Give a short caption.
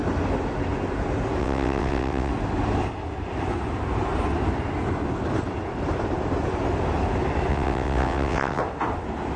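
Autorack freight cars of a CSX train rolling steadily past in a continuous rumble, their wheels clicking over the rail joints.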